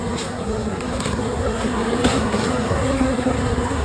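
Many honeybees buzzing around their hives in a steady drone of heavy flight traffic. The beekeeper reads it as a strong foraging flow, with bees bringing in nectar and pollen, not swarming.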